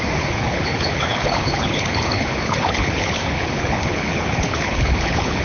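Running water, a steady rush, with a few faint high chirps about a half to one and a half seconds in.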